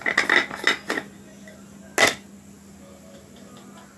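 Makeup containers and tools being handled on a table: a quick cluster of small clicks and taps, then one sharper, louder click about two seconds in.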